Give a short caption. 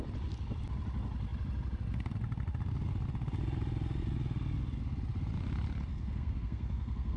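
Royal Enfield Scram 411's single-cylinder engine running steadily as the bike is ridden over rough grass and dirt, with a few sharp knocks and clatters from the bike over the bumps.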